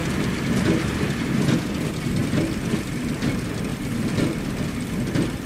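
Distant tractor and small square baler running, a low rumble with faint regular knocks about once a second.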